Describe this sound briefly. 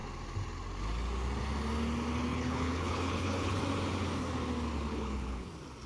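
Diesel engine of a side-loader rubbish truck running while its automated arm handles wheelie bins.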